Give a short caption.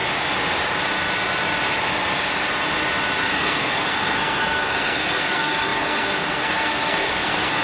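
Industrial continuous nut fryer and its conveyors running: a loud, steady machine noise with a constant whine and light, irregular ticking.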